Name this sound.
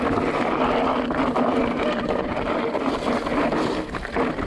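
wind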